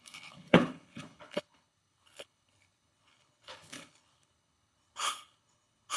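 A sharp knock from the vacuum's motor parts being handled, with a few small clicks, then two short hisses of a WD-40 aerosol spray about a second apart near the end: lubricant being sprayed into the motor's rusty bearing.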